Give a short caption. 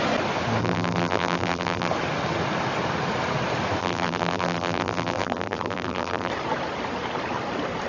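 A mountain stream rushing over small rocky cascades, a steady even rush of water.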